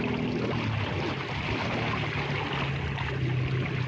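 Small waves washing and trickling against the seawall's boulders, under a low steady hum of a boat engine.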